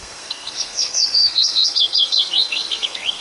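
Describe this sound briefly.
A bird singing.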